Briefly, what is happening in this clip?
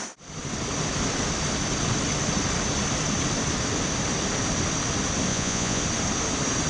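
Forest stream rushing over rocks and small falls, a steady wash of water.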